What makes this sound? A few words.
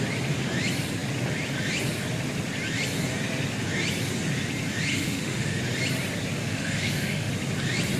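outdoor ambience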